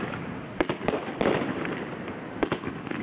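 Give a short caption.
Aerial fireworks going off in quick, irregular succession. Sharp bangs, a dozen or more, sound over a continuous rushing noise.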